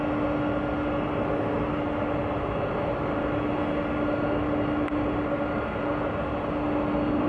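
Jet airliner's engines droning steadily as it climbs out overhead after takeoff, a constant rushing noise with a steady low hum.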